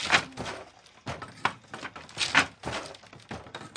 This is a recording of Wendy Morris of the Handweaver's Studio, London, weaving on her loom. Unfortunately the recording was actually made in her home and not the noisy environment of the Handweaver's Studio and Gallery, but I don't know her exact address and so have located the sound to the studio and gallery since she is the custodian there. If there were no customers in the shop, the rhythm of her weaving would ostensibly sound very similar... at least this way you can get an idea of the sounds of Wendy Morris weaving on a floor loom!